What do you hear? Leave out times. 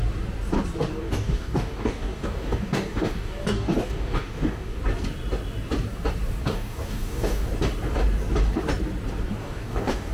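Northern Railway local train coaches rolling past at close range: a steady rumble with the clickety-clack of wheels over rail joints.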